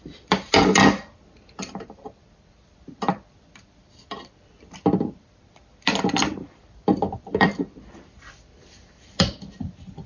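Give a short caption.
Plastic housing and small parts of a Stanley hot glue gun being handled and taken apart on a workbench: scattered clicks, knocks and rattles, with a few louder clusters of clatter.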